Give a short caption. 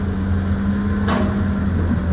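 Hitachi ZX200 excavator's diesel engine running steadily while it digs and loads dirt, its note swelling and easing with the work.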